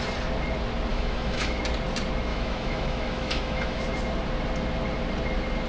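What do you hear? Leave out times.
Electric screwdriver driving screws: a brief blip.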